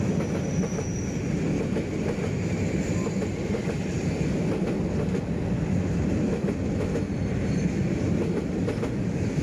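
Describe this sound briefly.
Diesel-hauled passenger train crossing a railway bridge.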